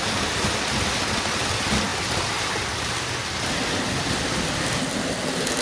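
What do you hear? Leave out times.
H0-scale model ICE trainsets running on the layout track: a steady rushing noise of model wheels rolling over the rails.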